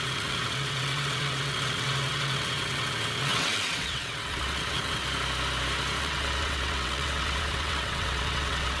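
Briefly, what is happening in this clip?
Triumph Tiger 1050's three-cylinder engine idling steadily just after starting.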